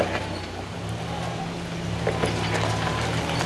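Off-road vehicle engine running steadily at low revs, with a few short knocks.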